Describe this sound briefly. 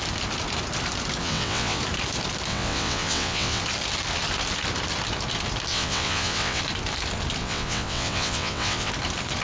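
Steady rain: an even hiss of falling rain, mixed with the ticks of single drops.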